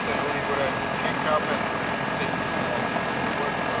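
York microchannel central air conditioner's outdoor condenser unit running steadily, its fan and compressor going, with a faint steady tone over the noise. The system is low on R-410A and refrigerant is being fed into its suction side.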